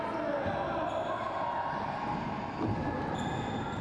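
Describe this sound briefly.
Basketball game in an echoing gym: a basketball bouncing on the hardwood court, with children's and adults' voices calling out over one another.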